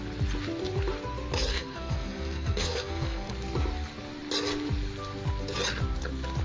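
Metal spatula stirring and scraping fried green banana slices coated in brown sugar around a sizzling pan, with five sharp scrapes over a steady sizzle.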